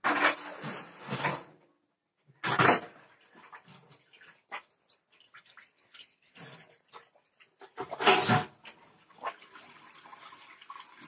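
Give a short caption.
Irregular knocks and clatter from handling a drum and its fittings.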